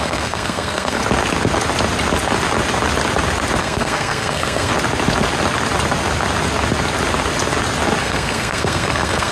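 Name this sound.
rain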